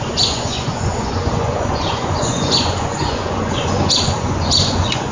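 Birds chirping: short high chirps repeated irregularly, about once a second, over a faint steady low rumble of outdoor background noise.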